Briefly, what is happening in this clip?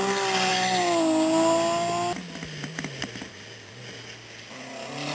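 Rally car engines revving hard as one car after another accelerates flat out, each engine climbing in pitch through the gears. There are several separate passes, each cut off abruptly.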